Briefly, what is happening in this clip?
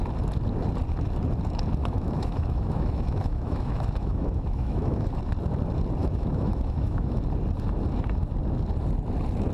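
Wind buffeting the microphone as a mountain bike rolls fast down a gravel double-track, with a steady low rumble from the tyres and scattered small clicks and rattles from the bike over stones.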